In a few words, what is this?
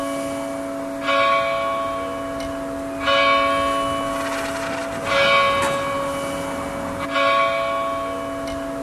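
bell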